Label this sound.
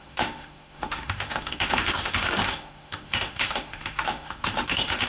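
computer keyboard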